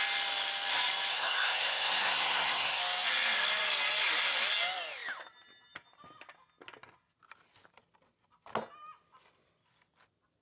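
Circular saw spinning up and cutting through a 2x6 board for about five seconds, then winding down. About eight and a half seconds in there is one sharp knock.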